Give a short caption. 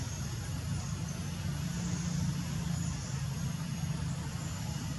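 A vehicle engine running steadily, a low rumble with no change in level, with faint high chirps above it.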